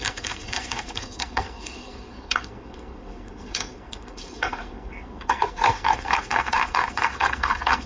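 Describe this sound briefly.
Small screws being driven back into a laptop's plastic bottom case with a precision screwdriver.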